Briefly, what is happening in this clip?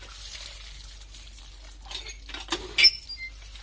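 Water gushing from a cast-iron hand pump's spout into a plastic basket of small fish being rinsed.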